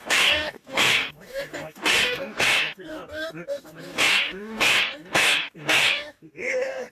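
A run of about nine sharp swishing strokes, each under half a second, coming roughly once or twice a second.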